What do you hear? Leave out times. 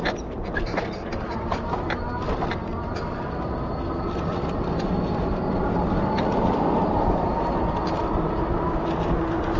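Riding noise from a bicycle on a bumpy paved path: steady wind rumble on the microphone and tyre noise. Short rattles and knocks come from bumps in the path, over a faint whine that rises and falls in pitch.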